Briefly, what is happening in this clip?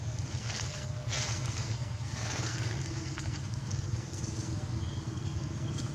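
A steady low rumble under a few brief rustles of dry leaves as macaques move over the leaf litter.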